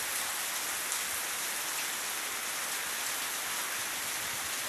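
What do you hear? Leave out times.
Heavy rain pouring steadily on tree foliage, a dense, even hiss.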